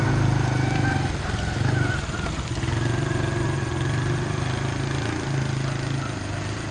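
Motorbike engine running steadily at low revs, a low hum that swells and eases a few times.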